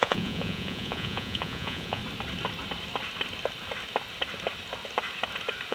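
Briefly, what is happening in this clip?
Hoofbeats of an Icelandic stallion on a dirt track, mostly at the tölt.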